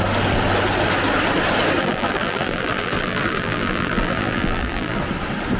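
Steady rush of flowing water, like a stream, swelling a little in the middle and then slowly fading.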